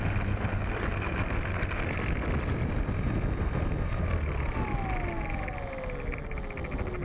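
Multiplex FunCub's electric motor and propeller heard from a camera on the plane's nose, over a loud steady rumble. About halfway through, the motor's whine falls steadily in pitch as it is throttled back, and a fast regular ticking comes in near the end.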